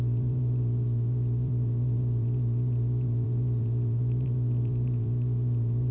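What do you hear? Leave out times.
A steady, unchanging low hum with many overtones above it, like electrical mains hum.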